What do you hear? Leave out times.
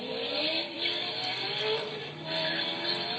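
Chevrolet C5 Corvette V8 engines accelerating hard from a standstill. The engine note climbs in pitch several times in a row as they shift up.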